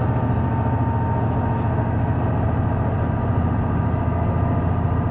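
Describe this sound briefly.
Diesel railcar running along the line, heard from inside the car: a steady engine drone with a few slowly rising whines.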